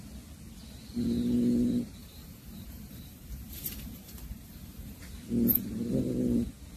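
Domestic cat giving two low, drawn-out growls over a caught mouse, one about a second in and a longer one near the end.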